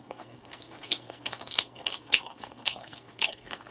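Close-miked chewing of a mouthful of spicy raw fish salad (hoe-muchim): wet, crunchy bites with irregular clicks, several a second.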